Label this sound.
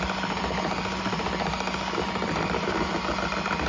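blender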